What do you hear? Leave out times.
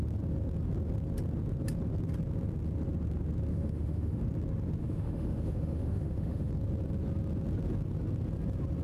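Airbus A320 cabin noise in the climb after take-off: the engines and rushing air make a steady low rumble, with a faint steady tone above it.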